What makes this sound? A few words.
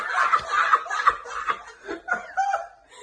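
laughter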